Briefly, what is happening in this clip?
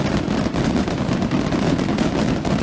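Massed festival rockets and firecrackers going off in an unbroken barrage, the bangs so close together that they merge into a steady crackling roar.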